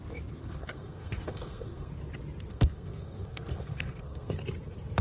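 Scattered small clicks and taps over low, even background noise, with a sharper click about three seconds in and another near the end.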